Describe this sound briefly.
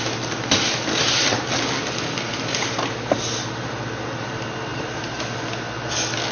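Printer packaging being handled and unpacked: irregular rustling and crinkling with scattered clicks and knocks, over a steady low hum.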